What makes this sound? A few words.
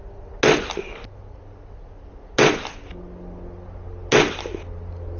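rifle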